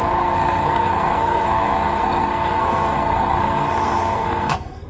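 Small airbrush air compressor motor running with a steady hum, cutting off abruptly near the end.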